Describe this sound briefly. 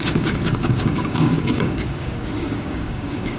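A precision screwdriver unscrewing tiny screws from a smartphone's inner cover: scattered sharp, quiet clicks of the metal tip seating in and leaving the screw heads, with light scraping.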